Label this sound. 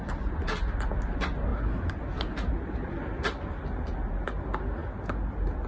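sign language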